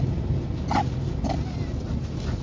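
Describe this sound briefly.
A motor vehicle's engine running steadily.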